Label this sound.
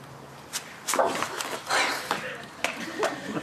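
woman's voice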